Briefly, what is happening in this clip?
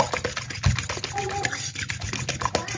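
Beaten eggs being whisked briskly with a metal utensil in a steel bowl: rapid clicking and scraping against the bowl.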